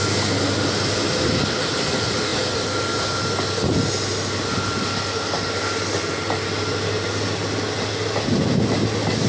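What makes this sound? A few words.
diesel train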